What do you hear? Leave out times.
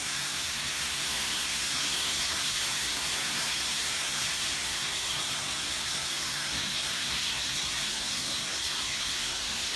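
GWR Manor-class 4-6-0 steam locomotive departing.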